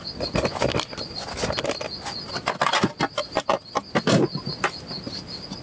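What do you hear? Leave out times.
Irregular metal clicks, taps and clinks of a socket wrench and loosened bolts being worked on a Clinton small engine's shroud and cylinder head, with a steady high-pitched trill underneath throughout.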